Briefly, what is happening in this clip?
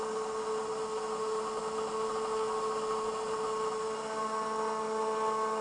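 Desktop CNC router's spindle running at full speed, a steady high whine, as the bit engraves a shallow cut about five thousandths of an inch deep into a box mod's cover. Shorter tones come and go over it as the stepper motors move the bit.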